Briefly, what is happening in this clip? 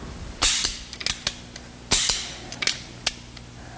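Ruger Blackhawk single-action revolver being cocked and its cylinder turned by hand: a string of sharp metallic clicks, about a dozen in irregular succession, from the hammer notches and the pawl and cylinder bolt. It is a timing check on a freshly filed pawl, the cylinder locking up just as the hammer reaches full cock.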